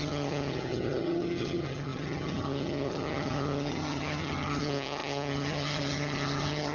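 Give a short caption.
Sprint boat's engine running hard through a winding water course. Its pitch dips and climbs again several times as the boat works through the turns.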